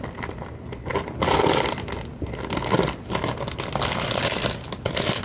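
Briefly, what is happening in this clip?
Plastic zip-lock bag holding yogurt crinkling in irregular bursts as it is handled and worked to push the liquid down into one corner.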